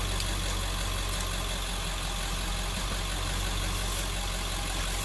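A vehicle engine idling steadily, an even low hum.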